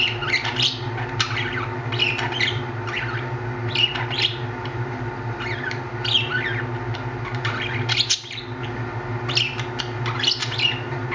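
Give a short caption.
Budgerigars chirping and chattering in quick short calls.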